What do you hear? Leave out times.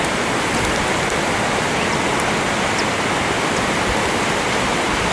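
Steady rushing outdoor noise with a few faint, short high ticks scattered through it, more of them late on.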